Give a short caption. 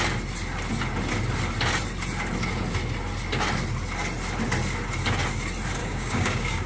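New Holland 67 Hayliner square baler running off an LS tractor, its plunger knocking in a steady, even rhythm as hay is fed through, over the tractor's steady diesel engine.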